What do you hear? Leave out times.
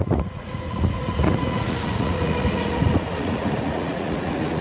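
DB Cargo Class 66 diesel locomotive, a two-stroke V12, passing through at speed with a long train of ballast hopper wagons. The engine and wheels run loud and steady, with the wheels squealing on the curve and clattering over the rail joints.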